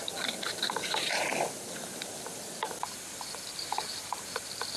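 Irregular small clicks and crackles, with a denser crackling about a second in.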